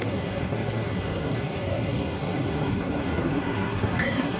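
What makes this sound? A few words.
electric train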